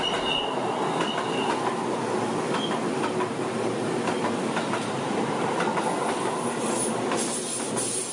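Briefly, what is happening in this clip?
Seibu Ikebukuro Line electric train running past at speed.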